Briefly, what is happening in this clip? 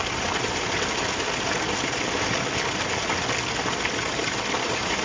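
Steady rain falling, an even dense hiss.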